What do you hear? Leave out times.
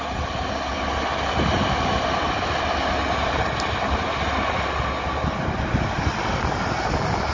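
Caterpillar hydraulic excavator's diesel engine running steadily under load as it digs soil and swings it into a dump truck.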